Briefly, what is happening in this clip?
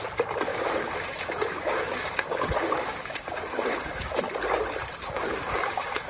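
Water splashing continuously as legs kick hard in a shallow inflatable pool: a fast, uneven run of splashes that starts suddenly.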